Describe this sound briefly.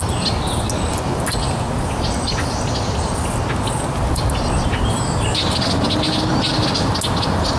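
Wild birds chirping: many short, sharp high calls scattered through.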